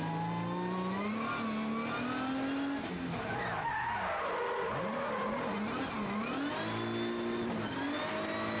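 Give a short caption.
Nissan R35 GT-R VR38DETT twin-turbo V6, tuned to about 800 hp, in a drifting Nissan 200SX S13, heard from inside the caged cabin: the revs sweep up and down again and again as the throttle is worked through the drifts.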